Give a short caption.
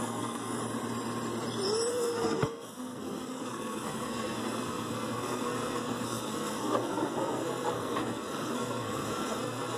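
Automated side-loader recycling truck running close by, its engine working as the hydraulic arm lifts and empties wheeled carts.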